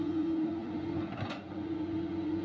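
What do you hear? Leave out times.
Hitachi hydraulic excavator working, its diesel engine and hydraulics running steadily under load with a constant whine.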